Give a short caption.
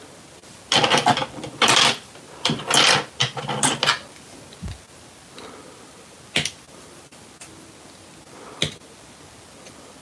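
Flush cutters snipping excess material off small 3D-printed plastic parts, with plastic being handled between cuts.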